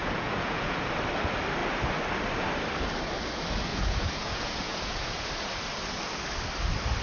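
A rocky mountain stream rushing, a steady, even noise, with some low wind buffeting on the microphone. The sound drops out for a moment just after the start.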